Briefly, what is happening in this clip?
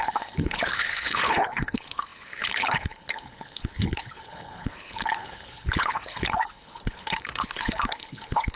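Water heard underwater through an action camera: irregular sharp clicks and pops with bubbling and sloshing, some clusters of clicks louder than the rest.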